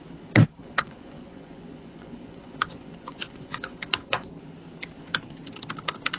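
Keys being typed on a keyboard in scattered, irregular light clicks, with a quick run of keystrokes near the end. One louder knock about half a second in.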